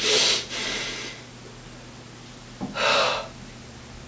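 Two sharp, breathy gasps from a young man in discomfort, the first right at the start and the second about three seconds in.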